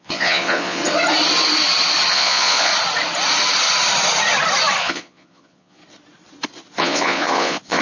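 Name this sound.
electric drill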